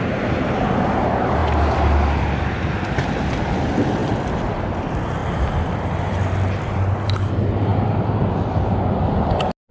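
Steady low engine rumble mixed with wind noise on the microphone, broken by a brief dropout near the end.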